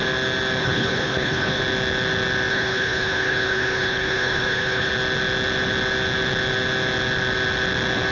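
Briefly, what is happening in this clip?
A steady hum made of several unchanging tones over a faint hiss.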